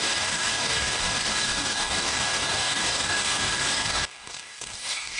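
Van-mounted carpet-cleaning machine running: a steady loud machine noise with a high whine, as from its vacuum. It stops abruptly about four seconds in, leaving faint clicks and clatter of hose handling.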